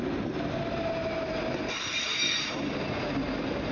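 Electric multiple unit running past along the platform, with a brief high squeal from the wheels on the rails about two seconds in.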